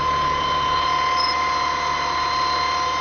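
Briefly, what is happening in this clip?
Yanmar CT-65 track tractor running and travelling, heard from inside its cab: a steady engine hum under a high whine from the running gear.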